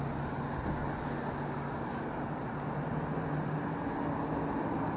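Steady rumble of distant road traffic, with a low hum that grows a little stronger partway through.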